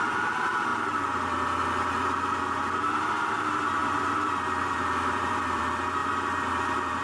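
Moulinex La Machine II food processor motor running steadily under a held pulse button, its blade churning thickening pie-crust dough. The motor cuts off abruptly near the end.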